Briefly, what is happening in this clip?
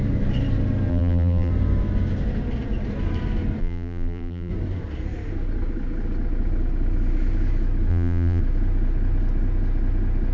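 Mercedes-Benz Citaro city bus standing with its engine running.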